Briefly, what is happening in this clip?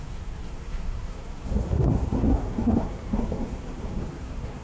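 Steady rain falling on water.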